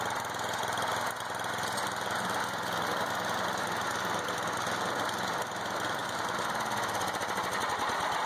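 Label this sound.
snowblower engine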